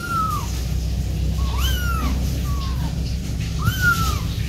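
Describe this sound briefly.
Kittens mewing.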